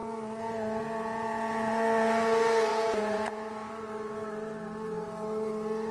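Ride-on lawn mower's engine running steadily while cutting grass. It grows louder a second or two in as the mower comes nearer, then drops suddenly about halfway through.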